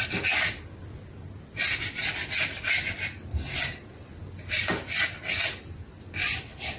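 Kitchen knife cutting rolled dough on a metal plate: about a dozen short scraping strokes of the blade against the metal, in irregular clusters with short pauses between.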